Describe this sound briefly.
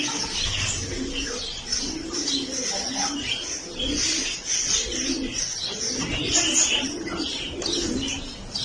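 Raccoon mother and kits calling to each other.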